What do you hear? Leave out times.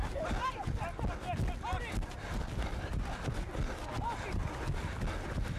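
A rugby league referee's running footsteps on grass, a steady rhythm of low thuds heard close through his body-worn microphone, with short shouted calls from players.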